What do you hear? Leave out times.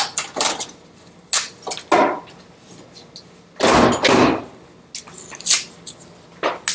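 Small items clinking and rattling on refrigerator shelves as someone rummages inside.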